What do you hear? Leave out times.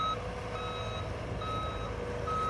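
John Deere 318G skid steer's diesel engine running steadily as the machine drives and turns.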